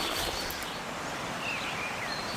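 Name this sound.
handling noise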